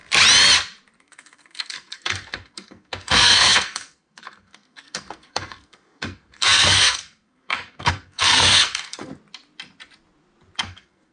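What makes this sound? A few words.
cordless drill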